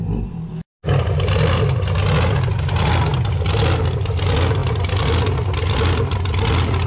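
A vehicle engine running loud and steady, cutting in after a brief drop to silence about half a second in.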